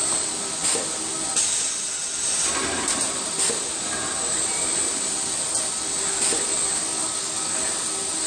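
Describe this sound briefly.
Factory-floor machinery noise in a robotic car-body assembly cell: ABB industrial robots and their tooling running with a steady hiss and hum.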